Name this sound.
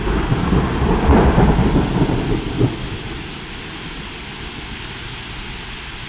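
thunder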